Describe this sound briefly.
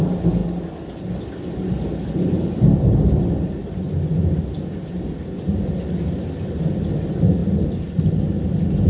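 Rolling thunder from a close lightning strike.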